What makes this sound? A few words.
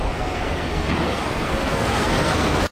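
wind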